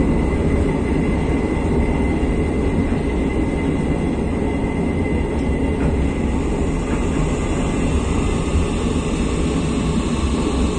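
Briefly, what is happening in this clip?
Steady low rumble of a train running, heard from inside the passenger carriage.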